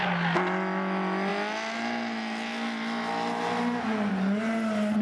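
Volkswagen Golf rally car's four-cylinder engine held at high revs as it drives hard past. The engine note stays steady and high, with a brief dip about four seconds in, over tyre and road noise.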